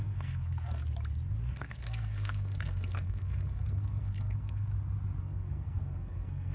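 Water trickling and dripping from a watermelon fish trap lifted out of a muddy puddle, in small irregular splashes. A steady low rumble runs underneath.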